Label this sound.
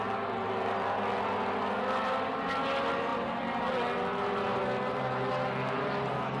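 engine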